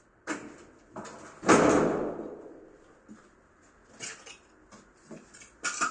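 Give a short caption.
Ceramic wall tiles being broken and pulled off a concrete wall by hand: irregular clinks, clatter of tile shards and scraping.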